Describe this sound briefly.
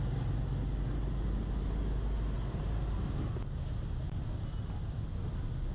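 Urban street ambience: a steady low rumble of road traffic.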